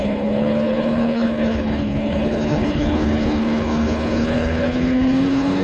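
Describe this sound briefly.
Yamaha R1's crossplane inline-four engine at full race revs, heard from an onboard camera.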